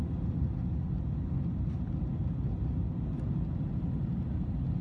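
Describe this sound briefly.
Steady low rumble of an airliner's engines and airflow, heard inside the passenger cabin during the approach, holding even in level and pitch.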